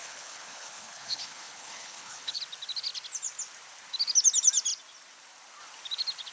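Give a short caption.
American pipit giving short, high pip calls, some single and some in quick runs of several notes.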